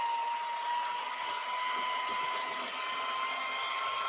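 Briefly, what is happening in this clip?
Corded electric drill with a paddle mixer stirring epoxy resin in a plastic bucket.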